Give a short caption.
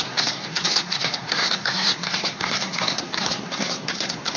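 Piebald cob's hooves striking a wet, puddled arena surface in a quick run of soft thuds and splashy clicks.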